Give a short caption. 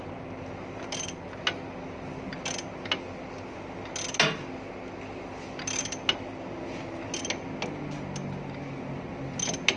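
Hand ratchet wrench clicking as it turns a bolt.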